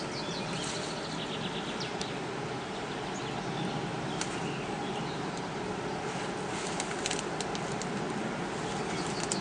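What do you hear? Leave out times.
DB class 225 diesel-hydraulic locomotive hauling a gravel train, approaching under power.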